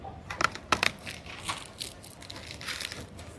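Cardboard snack box being torn open by hand, with a few sharp clicks and rips of the card about half a second in, then crinkling of the plastic-wrapped packets inside.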